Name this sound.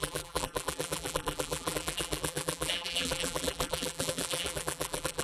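paintball marker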